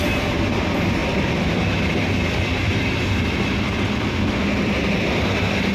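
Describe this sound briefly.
Frecciarossa ETR500 electric high-speed train pulling into its terminus.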